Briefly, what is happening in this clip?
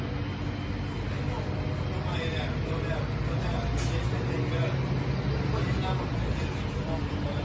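Interior of an Otokar Kent C18 articulated city bus under way: a steady low engine drone mixed with road and tyre noise, heard from the rear seats.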